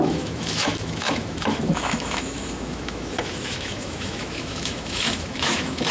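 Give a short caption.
Large kitchen knife chopping scallions on a wooden cutting board.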